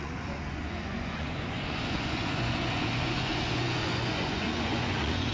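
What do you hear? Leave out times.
Tata truck's diesel engine running steadily and growing louder as the truck approaches.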